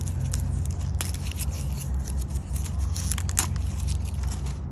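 Leaves being pulled and torn off the base of a pineapple crown by hand: scattered crackling snaps and scrapes over a steady low hum.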